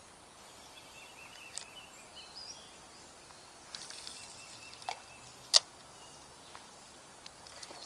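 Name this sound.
bird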